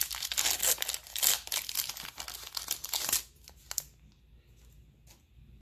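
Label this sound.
foil wrapper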